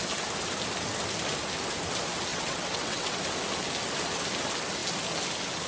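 Steady rain, an even hiss with faint scattered drop ticks.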